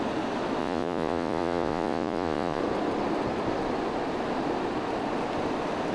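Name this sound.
stream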